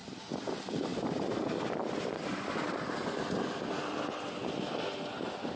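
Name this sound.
wind noise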